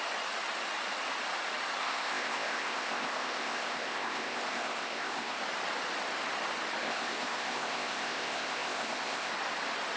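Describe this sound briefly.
Steady rushing noise of running water, even and unbroken, with a thin high steady tone held above it.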